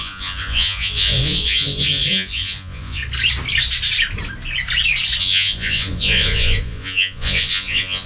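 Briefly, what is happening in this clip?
A flock of budgerigars chirping and chattering continuously while feeding, in quick, overlapping high calls.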